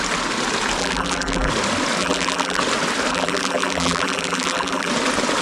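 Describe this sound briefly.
Water from a spring running in a steady, even flow.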